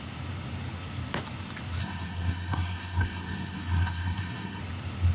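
Stylus pen tapping and clicking on a tablet screen during handwriting: one sharp click about a second in, then a few faint ticks, over a low steady hum.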